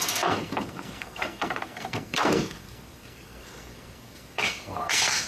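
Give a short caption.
Metal tools clicking and knocking.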